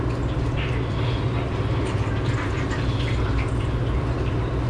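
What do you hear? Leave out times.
A steady low mechanical drone with scattered light clicks and knocks over it.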